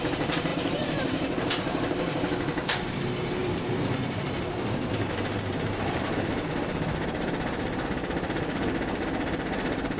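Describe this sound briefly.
Tatsu flying roller coaster train pulled up the lift hill, its lift chain and anti-rollback giving a steady rapid clatter.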